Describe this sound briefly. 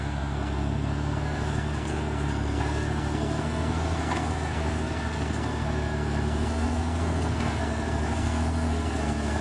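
Caterpillar D6R XL bulldozer's diesel engine running steadily under load as the blade pushes a pile of dirt and rocks, with a thin wavering whine above the low engine drone.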